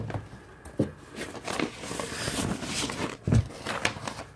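Paper inner sleeve and cardboard album jacket rustling and scraping as a vinyl LP is slid out by hand, with a few light knocks from handling.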